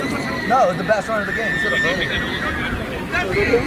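Men's voices calling out on an open rugby pitch, over a long, high, slightly falling tone held for nearly three seconds.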